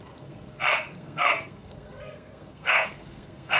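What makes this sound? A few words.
dog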